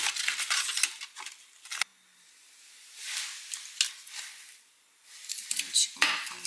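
Small plastic supplement sachets being handled and torn open by hand: crinkling and rustling in three short bouts, with a sharp click about one and a half seconds in.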